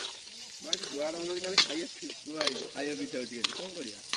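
Metal spatula stirring a thick, wet prawn curry frying in an iron wok. The food sizzles steadily, and the spatula clacks and scrapes against the pan about once a second.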